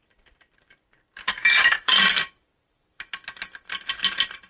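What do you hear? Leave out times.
Ice clinking and rattling in a metal cocktail shaker tin as the drink is double strained through a fine mesh strainer, in short sharp bursts.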